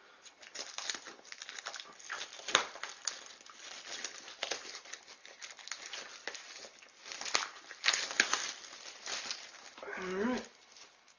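Plastic shrink wrap being torn and peeled off a DVD box set: steady crinkling and crackling with sharp snaps, one especially sharp about two and a half seconds in.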